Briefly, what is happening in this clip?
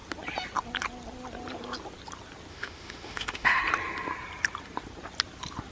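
Small clinks and clicks of chopsticks and bowls and the chewing of a meal.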